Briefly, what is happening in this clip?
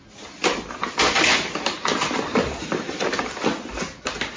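Plastic measuring cup scooping flour from a paper flour bag and knocking it into a glass mixing bowl.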